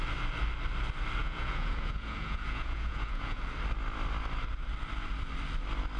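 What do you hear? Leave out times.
Trail bike engine running under the rider, its revs rising and falling over rough ground, with a heavy low rumble on the microphone.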